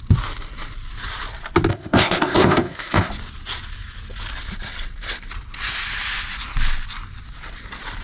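Clatter of knocks and scrapes as the basket drawer of a Tower air fryer is pushed back into the machine, ending in a sharp clunk about two and a half seconds in. A softer bump comes near the end.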